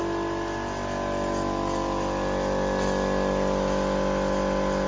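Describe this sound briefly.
Marel Compact Grader running, its conveyor and drive motor giving a steady mechanical hum of several held tones.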